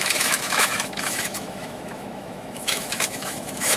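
Fast-food paper packaging crinkling in several short bursts, with a pause in the middle.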